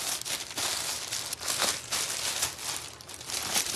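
Thin plastic poly mailer bag crinkling and rustling in the hands as a black crossbody bag is pulled out of it, in quick irregular crackles.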